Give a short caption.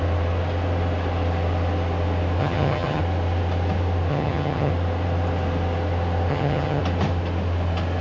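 Bobcat skid-steer loader's diesel engine running steadily under load while it scoops and dumps manure into a manure spreader.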